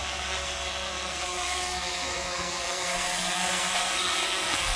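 Quadcopter drone's motors and propellers spinning, a steady whine of several tones at once. The tones bend in pitch about four seconds in, and a couple of low thumps come near the end.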